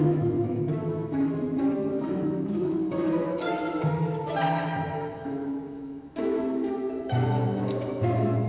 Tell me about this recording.
Inside the small newly renovated church. The sound of a string quartet, performing a composition by Bojan Vuletic during Asphalt Festival. soundmap nrw - social ambiences and topographic field recordings